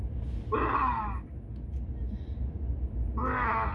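Two short wordless vocal sounds from a person, about a second in and again near the end, the first sliding down in pitch, over a steady low hum.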